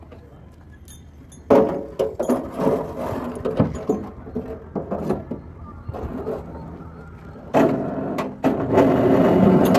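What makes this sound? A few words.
electric hoist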